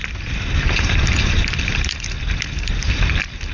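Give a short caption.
Chuckwagon racing at a gallop, heard from on the wagon: wind rumbling on the microphone over a constant clatter of hooves, harness and wagon, with many sharp, irregular knocks.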